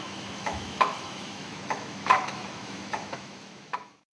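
Sharp metallic clicks and clinks, about ten of them at irregular intervals, from the suspended exhaust valve housing and its lifting gear as it is handled, over a steady low workshop hum. The sound fades out near the end.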